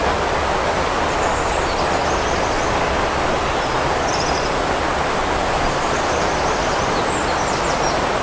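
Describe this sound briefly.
A steady rush of flowing river water, with small birds chirping and trilling now and then over it.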